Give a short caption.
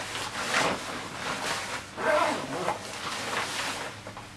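Stiff Gore-Tex Pro Shell fabric of a Marmot Cerro Torre jacket rustling and swishing as it is put on.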